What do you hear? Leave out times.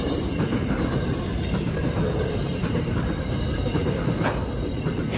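Grain hopper wagons of a freight train rolling past: a steady rumble of steel wheels on the rails.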